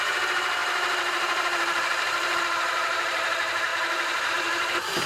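Corded electric drill driving a large hole saw through a wooden panel. The motor runs under load with a steady whine as the teeth grind into the wood, and the pitch wavers briefly about four and a half seconds in.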